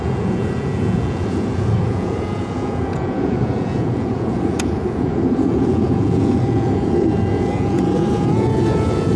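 Radio-controlled foam delta-wing plane flying overhead: its motor and propeller give a thin whine that drifts in pitch and steps up slightly near the end. A steady low rushing noise runs underneath, with a single sharp click about halfway.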